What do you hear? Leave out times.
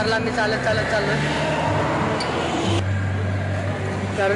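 Road traffic on a busy street, a steady low rumble of vehicles.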